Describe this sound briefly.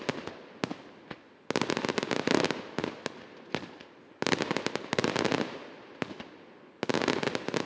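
Aerial fireworks display.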